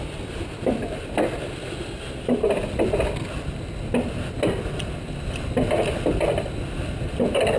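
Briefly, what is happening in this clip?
Alpine coaster sled rolling down its metal rail track.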